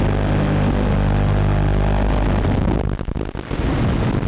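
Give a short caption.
FPV quadcopter in flight, its motors buzzing steadily with a constant hum underneath and some wavering in pitch. The sound drops out briefly a few times.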